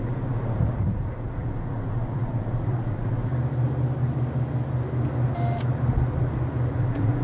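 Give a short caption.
Santa Fe diesel-electric freight locomotives running in a multiple-unit consist as they approach, with a steady low engine drone.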